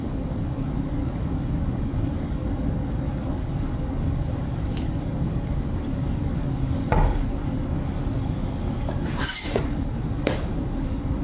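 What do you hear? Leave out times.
Hands handling a chef knife and its packaging: light clicks and knocks.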